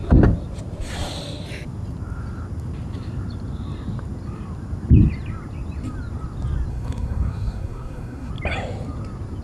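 Crows cawing over a quiet open campsite, with faint smaller calls between. Two dull thumps stand out, one just after the start and one about halfway through.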